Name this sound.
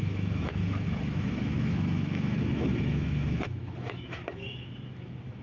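knife chopping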